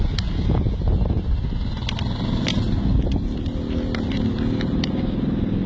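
A motor vehicle's engine running close by, its hum steadying about four seconds in, over a low rumble with scattered sharp clicks.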